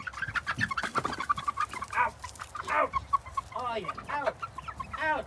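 A flock of eight-week-old red pullets keeps up a run of short clucks and peeps. About five louder, longer calls come through it, each rising and then falling in pitch.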